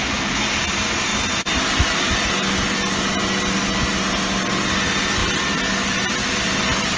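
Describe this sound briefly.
Steady rushing background noise.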